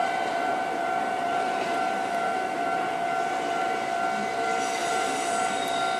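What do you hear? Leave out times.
Kintetsu electric commuter train approaching the station platform, its running rumble under a steady high tone that holds one pitch throughout.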